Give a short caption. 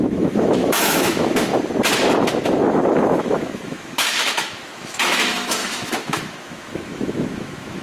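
Industrial shredder crunching a load of computer equipment and cardboard boxes.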